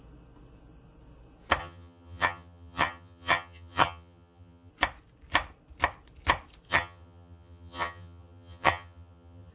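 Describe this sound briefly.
Kitchen knife slicing a red chili pepper on a wooden cutting board.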